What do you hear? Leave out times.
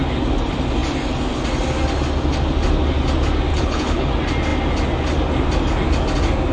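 Steady low rumble of a moving car's road and engine noise, heard from inside the cabin through the dash cam, with frequent small clicks and rattles.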